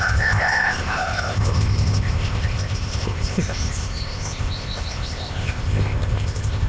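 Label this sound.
rooster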